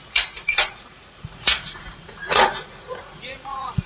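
Four sharp knocks or clicks, the loudest about two and a half seconds in, followed near the end by a short, faint voice.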